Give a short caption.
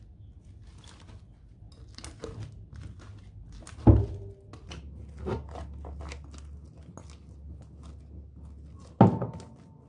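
Fluffy slime being squeezed, stretched and kneaded by hand: a steady run of small sticky crackles and pops.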